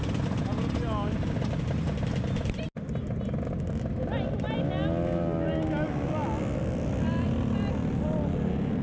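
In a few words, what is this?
scooter engine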